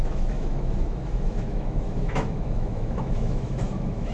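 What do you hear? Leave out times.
Passenger lift car in motion: a steady low rumble.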